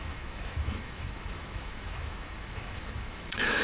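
Pencil lead scratching and tapping faintly on paper as handwriting is written, with a short, louder hiss near the end.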